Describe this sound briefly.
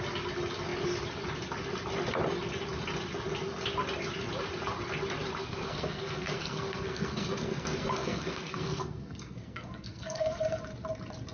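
Water running through a benchtop meandering-river flow model, fed by a hose at about 1.65 litres per minute, with a steady tone beneath.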